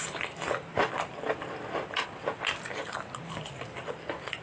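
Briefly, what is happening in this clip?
Close-miked eating of chicken curry and rice by hand: chewing and wet mouth sounds, with the squelch of fingers mixing rice into gravy and many sharp clicks throughout.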